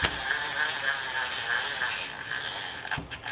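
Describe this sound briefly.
Cordless drill running at a steady speed into a vinyl screen-door frame, drilling new screw holes.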